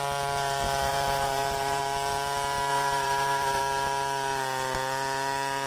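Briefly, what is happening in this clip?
Stihl 070 two-stroke chainsaw ripping a Gmelina log lengthwise into boards.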